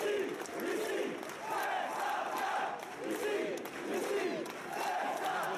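Rugby stadium crowd cheering and shouting after a home try, many voices at once, swelling in repeated waves.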